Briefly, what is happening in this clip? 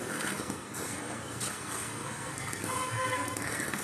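Street traffic passing close by.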